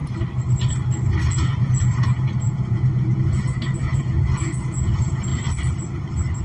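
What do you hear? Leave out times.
Interior of a New Flyer XN40 city bus under way.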